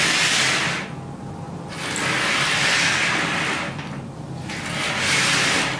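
Cardboard jigsaw puzzle pieces swept and spread across a tabletop by hand, a rustling clatter in three swells with short pauses between them.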